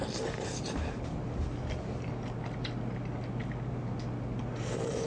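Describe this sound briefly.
Slurping hot pork-gukbap broth straight from a small bowl: a few noisy slurps.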